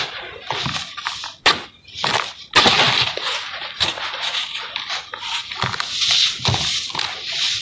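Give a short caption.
Hands crumbling and raking through dry, lumpy sand-and-cement mix in a tub: a continuous gritty crunching and rustling, broken by a few sharp cracks.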